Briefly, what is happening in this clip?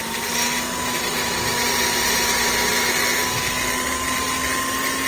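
Flexible-shaft rotary grinder whining at high speed as it ports a three-valve motorcycle cylinder head, the bit grinding inside the port.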